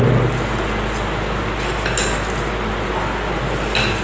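A glass mixing bowl knocking and clinking against the table as biscuit dough is kneaded by hand in it: three sharp knocks, the first and loudest just after the start, then two lighter clinks about two seconds apart.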